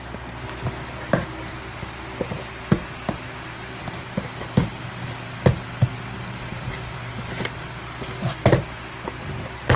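Small cardboard box and paper insert handled on a wooden tabletop: a scattered series of light taps and knocks, the loudest a double knock near the end.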